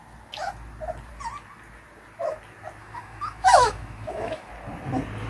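25-day-old puppies giving a scatter of short, high-pitched yips and whines while playing. The loudest call comes about three and a half seconds in and slides down in pitch.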